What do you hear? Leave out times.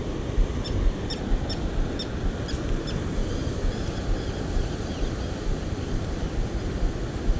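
Wind buffeting the microphone in gusts over the rush of fast-flowing river water.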